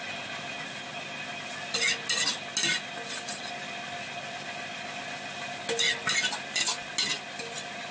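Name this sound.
ladle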